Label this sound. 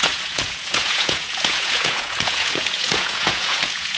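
puddle splashing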